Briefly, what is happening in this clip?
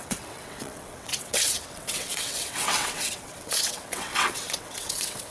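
Hands scooping and pressing potting compost around a plant in a plastic pot: irregular rustles, scrapes and light crackles of compost against plastic.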